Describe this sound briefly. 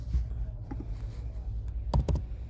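Typing on a computer keyboard: scattered key clicks.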